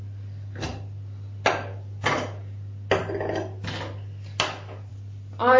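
Metal burner caps of a gas hob being lifted off and set down: a string of about seven sharp clinks and clacks, each brief.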